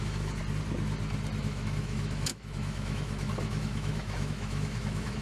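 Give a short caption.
1960 Studebaker Lark III engine idling steadily, heard from inside the cabin.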